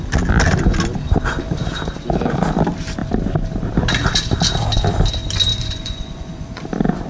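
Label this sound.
nail gun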